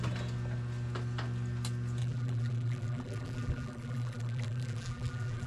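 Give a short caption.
A steady low machine hum runs throughout, with scattered light clicks and taps of spoons and hands on plates and foil as people eat.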